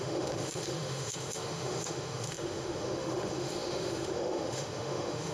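Several sharp metallic clicks of fishing pliers working on a swallowed 1/0 hook, trying to break its barb off, all within about a second and a half starting near half a second in. Steady low background noise runs underneath.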